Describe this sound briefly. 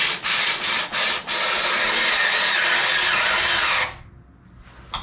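Alloyman 4-volt cordless electric screwdriver running and grinding against a 2-inch screw in a wooden board: a few short bursts.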